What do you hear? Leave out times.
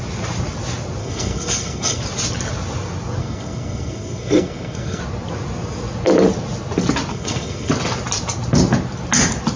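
Juice poured from a plastic jug into a glass mason jar.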